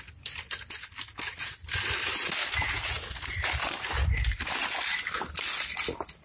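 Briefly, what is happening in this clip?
Dry fallen leaves crunching and crackling under footsteps and hands, in dense irregular runs broken by a few short pauses.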